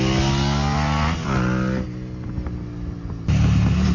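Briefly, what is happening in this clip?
2009 Ducati Monster 696's air-cooled L-twin engine, heard through an aftermarket exhaust, revving and accelerating as the motorcycle is ridden. The pitch climbs and drops several times as it pulls through the gears.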